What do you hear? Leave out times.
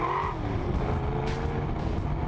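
A Lamborghini Diablo's V12 idles with a steady low rumble from its exhaust pipes.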